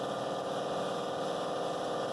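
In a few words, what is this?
air tool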